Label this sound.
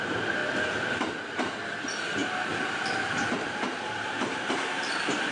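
train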